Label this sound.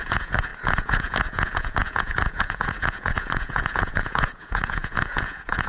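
footsteps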